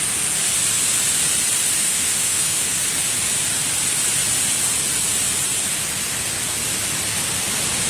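Steady roar of the Bản Giốc waterfall's falling water, an even hiss-like rush with no breaks.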